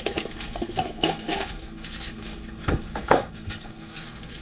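Light kitchen clatter: scattered small clinks and knocks of metal measuring spoons and containers being handled and set down, with a couple of heavier knocks about three seconds in.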